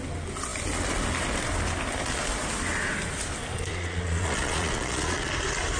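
Wind rumbling on the microphone, mixed with the wing flutter of a large flock of pigeons lifting off and settling. The flutter and rumble grow louder about halfway through.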